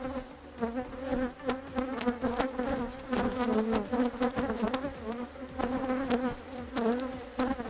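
Agitated honeybees buzzing close to the microphone: a steady hum that wavers a little in pitch, from an upset colony with bees crowding the beekeeper's veil. Scattered light clicks and knocks sound through it.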